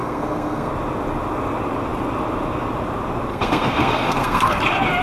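Steady road and tyre noise inside a moving car, picked up by its dash cam. About two-thirds of the way in, a louder, brighter layer with a few wavering tones joins.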